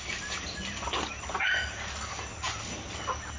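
A hen gives one short cluck about one and a half seconds in, over a faint background with a few small ticks.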